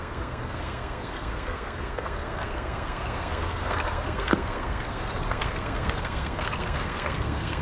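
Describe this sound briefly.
Rushing water of a fast, rocky trout stream.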